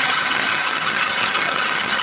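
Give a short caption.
Gas torch flame hissing steadily as it melts gold in the crucible of a homemade vertical centrifugal casting machine.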